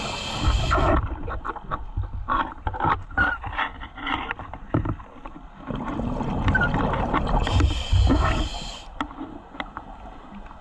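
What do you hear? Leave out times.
Scuba diver breathing through a regulator underwater, the exhaled bubbles rushing and gurgling past the camera.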